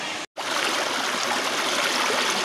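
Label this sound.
stream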